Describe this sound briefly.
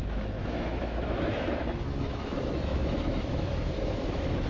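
Wind rushing over a GoPro action camera's microphone while skiing downhill, mixed with the hiss of skis sliding on snow. The sound is a loud, steady rush with no pauses.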